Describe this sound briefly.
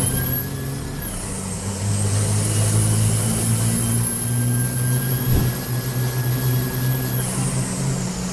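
Diesel race truck engine heard from inside the cab at racing speed, its revs climbing and dropping through gear changes, with a high turbo whistle that rises and falls with the throttle.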